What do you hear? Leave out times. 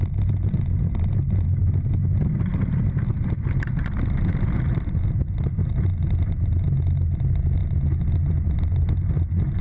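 Steel roller coaster train running through its course: loud, steady rumble of the wheels on the track, mixed with wind rushing past the car-mounted camera.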